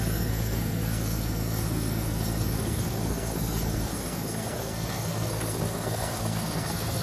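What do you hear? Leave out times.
Mi-17 helicopter running on the ground with its main rotor turning: a loud, steady turbine-and-rotor drone with a constant low hum.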